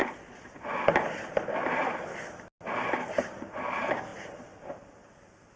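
Drain inspection camera's push rod being fed along a PVC drain pipe, scraping and rattling in uneven bursts with a couple of sharp clicks.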